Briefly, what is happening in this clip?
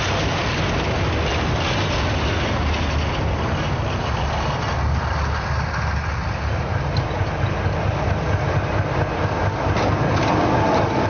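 Loaded cement hopper wagons rolling past close by, wheels clacking over the rail joints with a steady rumble.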